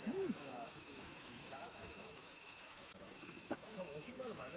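A chorus of crickets trilling steadily and without a break, high-pitched.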